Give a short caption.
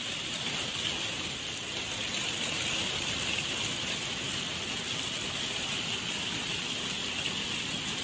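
Heavy rain pouring down steadily, splashing on wet patio paving: an even, unbroken hiss with no let-up.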